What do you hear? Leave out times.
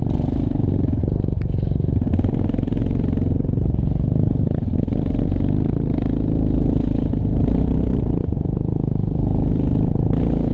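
Yamaha Raptor 700 ATV's single-cylinder four-stroke engine running under changing throttle while riding a rough dirt trail, with a few sharp knocks from the quad bouncing over bumps.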